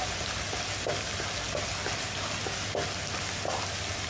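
Pounded garlic, black pepper and coriander root frying in oil in a nonstick wok with a steady sizzle. A spatula stirs through it, knocking against the pan about once a second.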